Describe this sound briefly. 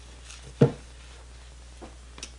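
Hands unwrapping and unfolding a fabric bandana from its packaging: a few short, soft rustles and taps.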